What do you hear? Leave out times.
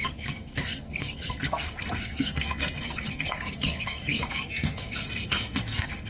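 A Danish dough whisk stirring sourdough starter into liquid in a ceramic bowl.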